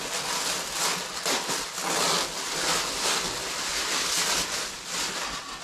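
Paper wrapping rustling and crinkling as a package is unwrapped by hand, with a few sharper crackles, the loudest about one and a half seconds in.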